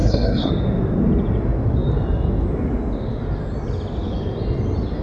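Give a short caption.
A steady low rumble of background noise with small songbirds chirping and calling over it.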